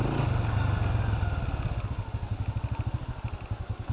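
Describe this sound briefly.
Honda CG 125's single-cylinder four-stroke engine idling with a fast, even beat.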